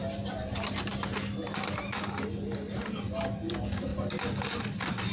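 Hard plastic clicking and clattering: a clear plastic rubber-band loom and kit pieces knocking against the plastic compartment tray as they are handled and lifted. Irregular sharp clicks start about half a second in, with the loudest cluster near the end.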